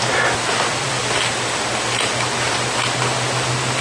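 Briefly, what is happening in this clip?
Scissors snipping through a fibrous evaporative cooling pad: faint, short cutting snips, about eight of them at an uneven pace.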